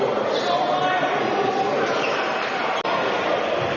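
A basketball bouncing on a hardwood gym floor amid voices in the gymnasium, with a short click and dropout about three seconds in.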